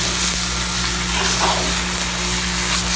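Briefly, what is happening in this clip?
Beaten eggs sizzling in hot oil in a wok, with sharp clicks and scrapes of a slotted spatula against the pan.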